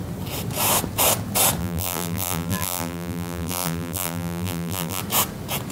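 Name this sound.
aerosol spray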